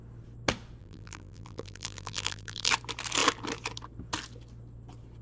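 Foil trading card pack wrapper torn open and crinkled by hand: a sharp snap under a second in, then about two seconds of crinkling, ending with another snap a little after four seconds.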